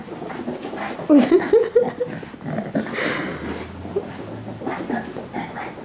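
Boston Terrier puppy giving four quick, short, pitched barks about a second in, then rustling as it shakes and tugs a plush slipper on the carpet.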